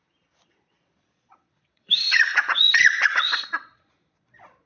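A francolin (teetar) calling: a loud run of quick, shrill, repeated notes lasting nearly two seconds, starting about two seconds in.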